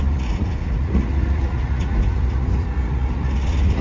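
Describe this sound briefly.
Golden Dragon Astar electric city bus on the move, heard from inside: the electric traction motor's whine rises in pitch as the bus accelerates, over a steady road rumble.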